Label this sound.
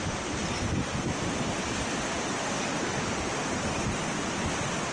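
ocean surf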